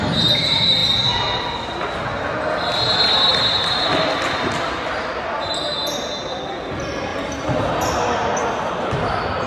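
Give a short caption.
Busy gym sound in a large echoing hall: players and coaches talking in the timeout huddles, with basketballs bouncing on the hardwood floor.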